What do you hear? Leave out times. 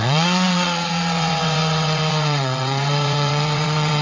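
Two-stroke chainsaw in an Alaskan-style chainsaw mill, running at full throttle under load as it rips a log lengthwise into a slab; the engine note holds steady with slight wavering.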